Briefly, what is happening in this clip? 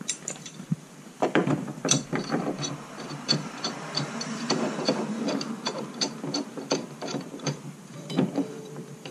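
Pipe wrench tightening a brass fitting into a plastic water tank's outlet.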